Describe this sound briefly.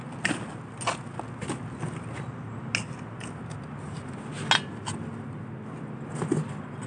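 Scattered clicks and scrapes of a hand working the soil and dead plants in a styrofoam planter box, over a steady background noise.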